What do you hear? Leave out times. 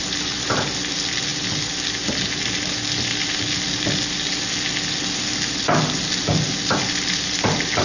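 Food sizzling steadily in a frying pan on a gas burner.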